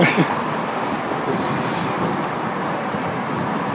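Steady outdoor background noise, an even hiss, with a brief voice sound just at the start.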